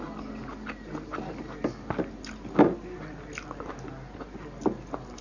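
Close-miked eating of a pork-sausage salad: chewing and wet mouth smacks with scattered sharp clicks, the loudest about three seconds in.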